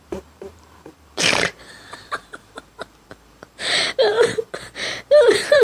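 Grey parrot vocalising: a run of soft clicks, a loud hissing rasp about one and a half seconds in, then raspy, chattering calls with short pitch glides in the second half.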